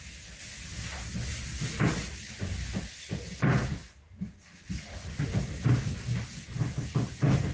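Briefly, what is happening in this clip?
Whiteboard being wiped clean by hand.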